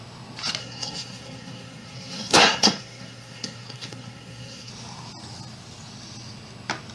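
Cardstock being scored for a box on a We R Memory Keepers 1-2-3 Punch Board: light paper handling and a few small clicks, with one loud sharp click about two seconds in, followed by a lighter click.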